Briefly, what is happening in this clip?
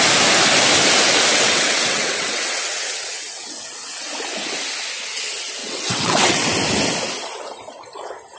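Small waves on a calm sea washing onto a sandy beach, rising and falling in surges.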